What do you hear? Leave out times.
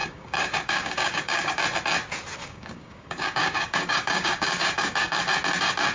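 Hand file rasping on the cut end of a carbon-fibre pushrod, tapering it to a point. The file moves in four bouts of quick back-and-forth strokes with short pauses between.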